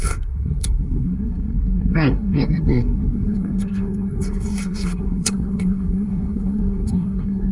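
A car engine comes in about half a second in and runs on steadily with a low, even hum. A brief hummed "mm" and a few small clicks sit over it.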